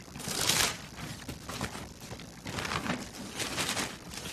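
Thin Bible pages rustling as they are turned by hand: a louder rustle about half a second in, then softer ones around three and four seconds in.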